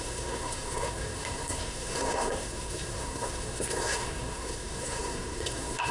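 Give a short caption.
Wooden spatula stirring and scraping a thick onion-yogurt masala in a pressure cooker, with light knocks of the spatula against the pot and a faint sizzle from the low heat.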